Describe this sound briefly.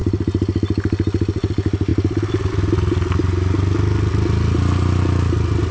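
A 110cc four-stroke single-cylinder pit bike engine running steadily under throttle on a dirt trail, heard close up from the bike itself, with loose rattles and gravel clatter.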